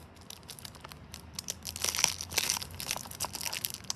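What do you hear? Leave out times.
Hands handling a small cardboard Tomica toy-car box: scattered taps and clicks.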